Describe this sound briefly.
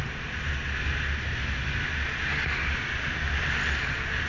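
Wind rushing over the camera microphone on a moving bicycle, a steady low rumble mixed with tyre and road noise, with a few faint clicks.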